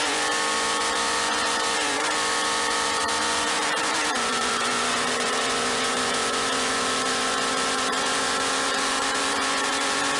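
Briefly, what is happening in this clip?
Police motorcycle engine running hard at a steady highway speed under heavy wind rush. The engine note shifts down slightly.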